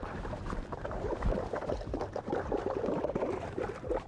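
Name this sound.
fish splashing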